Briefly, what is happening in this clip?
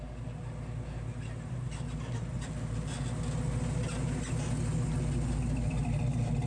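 1957 Chevrolet's V8 running at low speed, a steady, deep, even engine note as the car rolls slowly and pulls into a parking space.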